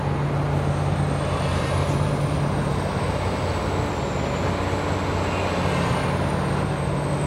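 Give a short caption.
Komatsu PC410LC excavator's diesel engine running steadily while its hydraulic boom, stick and bucket are worked, with a thin high whine that wavers slightly in pitch.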